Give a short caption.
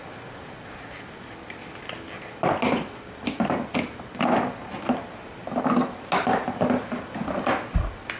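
Large plastic Mega Bloks building blocks clattering and knocking against one another and the plastic table top as they are picked up and placed, in irregular clusters of clicks and knocks with short pauses between.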